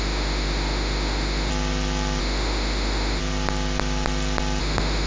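Steady electrical mains hum from the church's microphone and sound system, with a quick run of sharp clicks, about three a second, starting a little past halfway.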